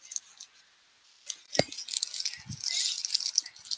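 Irregular rustling and crackling with scattered clicks, and one sharp click about two seconds in.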